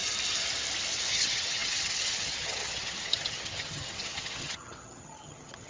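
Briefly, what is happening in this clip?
A whole spice-coated fish sizzling loudly as it is lowered into hot oil.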